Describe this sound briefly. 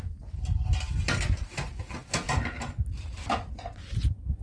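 Plastic bags rustling and crinkling as things are rummaged through by hand, with light clinks and knocks of the items inside.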